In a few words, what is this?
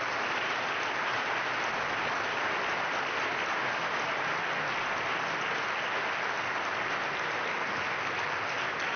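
applause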